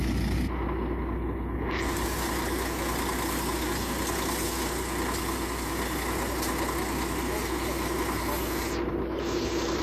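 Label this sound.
truck engine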